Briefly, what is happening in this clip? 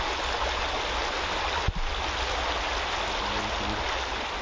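Small creek running steadily over shallow rocks and riffles, close to the microphone.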